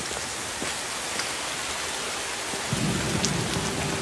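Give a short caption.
Steady rain falling.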